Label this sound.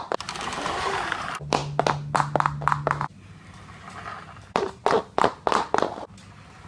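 taps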